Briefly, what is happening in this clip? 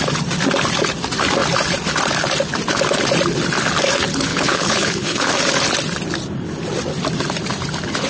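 Hands squeezing and crumbling a wet block of red dirt over a basin of muddy water.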